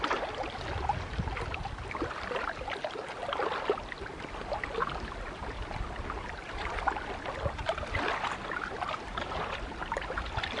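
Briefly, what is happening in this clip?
Small waves lapping and splashing against granite shoreline rock, a continuous irregular patter of small splashes, with intermittent low rumbles of wind gusting on the microphone.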